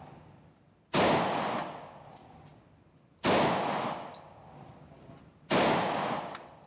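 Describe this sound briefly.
Springfield Armory XD(M) 4.5 pistol in 10mm being fired.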